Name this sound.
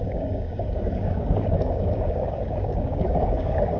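underwater bubbles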